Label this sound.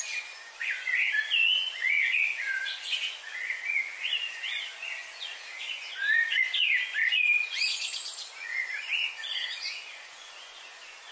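bird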